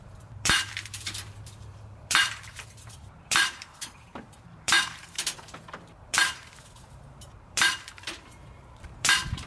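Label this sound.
air rifle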